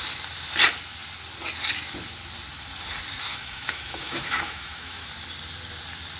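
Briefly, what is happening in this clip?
Potatoes and sliced onions sizzling as they fry in oil in a pan, stirred with a metal spoon that scrapes the pan in a few short strokes.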